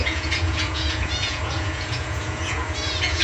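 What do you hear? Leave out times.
Many small birds chirping in quick, scattered calls, over a steady low rumble.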